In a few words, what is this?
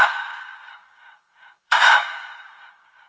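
breathing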